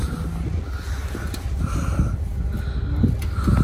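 Outdoor rumble of wind on the microphone, with footsteps scuffing through soft sand and a few light knocks, and a faint short high tone recurring about once a second.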